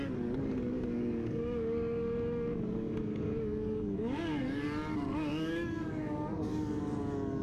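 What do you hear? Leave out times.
Motorcycle engine running steadily at cruising speed.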